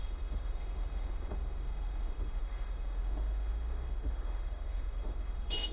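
Steady low rumble of a small diesel goods truck's engine, heard from inside the cab as it creeps slowly through a toll-plaza queue. A brief sharp burst comes near the end.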